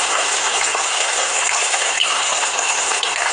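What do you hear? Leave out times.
Steady rush of flowing water, with small plinks scattered through it.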